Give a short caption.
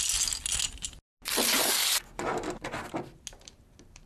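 LEGO Technic Power Functions motor driving plastic gears and universal joints, a steady whine with several tones.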